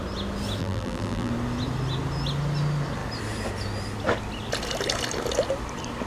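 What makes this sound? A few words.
birds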